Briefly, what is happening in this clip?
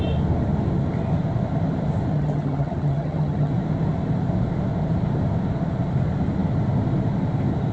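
Transjakarta city bus under way, heard from inside the cabin: a steady low rumble of engine and road noise.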